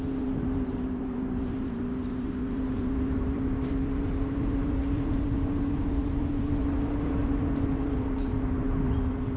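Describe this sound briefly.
Car driving along, with a steady engine drone that drifts slightly up and down in pitch over a low rumble of road noise.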